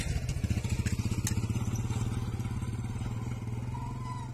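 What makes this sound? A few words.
vehicle engine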